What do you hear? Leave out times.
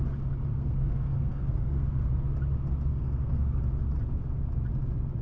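Truck engine running at a steady cruise with road and tyre noise, heard from inside the cab, a steady low drone with a few short clicks scattered through it.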